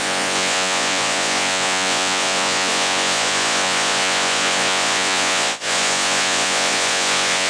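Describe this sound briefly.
Creek water rushing steadily.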